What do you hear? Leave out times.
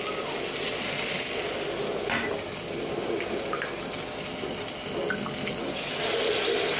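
Beaten eggs sizzling in a hot frying pan as they are scrambled, with a few sharp clicks of silicone-tipped tongs against the pan.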